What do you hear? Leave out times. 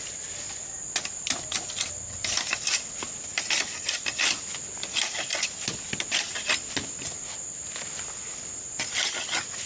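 Steady high-pitched insect drone in the forest, overlaid by many irregular sharp clicks and taps from hands-on work or movement close by.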